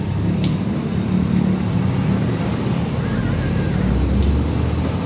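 Gas cutting torch flame burning with a steady low rush as it cuts inside a motorcycle muffler's outlet pipe where it joins the first baffle. The rumble deepens about three seconds in.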